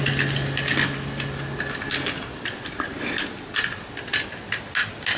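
A series of faint, irregular clicks and taps of hard plastic parts as a Super Mechagodzilla action figure is handled and a piece is pressed into place.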